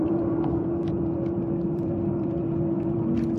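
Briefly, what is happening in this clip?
Steady motor hum holding one low note that rises slightly in pitch over the stretch, with a few sharp clicks and knocks on top.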